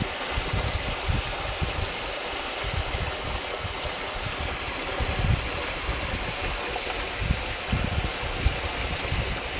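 Water rushing and splashing past a moving sailboat's hull and the towed inflatable dinghy's wake, with wind rumbling on the microphone in uneven gusts.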